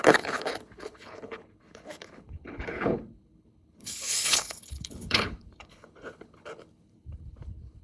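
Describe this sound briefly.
A slime-filled rubber balloon handled, snipped open with scissors and squeezed, in repeated noisy bursts of rubbing and squishing as slime is pushed out of it into a glass bowl.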